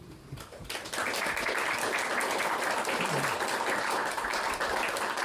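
Audience applauding, a dense patter of many hands that starts about a second in and dies away near the end.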